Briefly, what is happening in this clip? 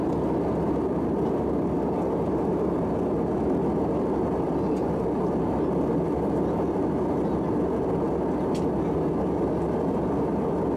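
Steady cabin noise inside an Airbus A320-216 in flight: a constant rush of airflow over the fuselage and the low hum of its CFM56 engines, unchanging throughout.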